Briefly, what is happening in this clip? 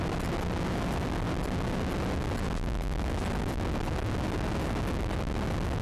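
Skip Barber race car's engine running hard, heard very loud from onboard with wind rushing past.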